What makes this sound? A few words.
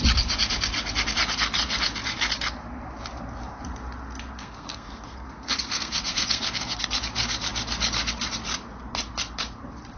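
sandpaper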